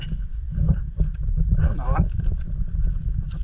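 Low rumble of water and wind at the microphone by a rocky shoreline, with scattered small clicks and knocks as a hand gropes among seaweed-covered rocks. A short voiced grunt-like sound comes about one and a half seconds in.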